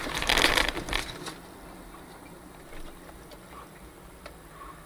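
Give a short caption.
Dashcam audio of a Tu-204 airliner crashing onto a highway and breaking apart: a loud rushing, grinding noise.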